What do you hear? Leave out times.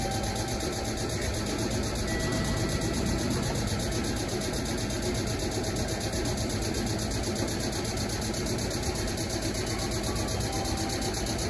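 Steady hum and whir of Meitetsu 5000 series electric trains standing at a platform, one set creeping slowly toward the other to couple.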